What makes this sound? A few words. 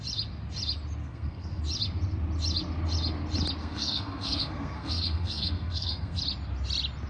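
bird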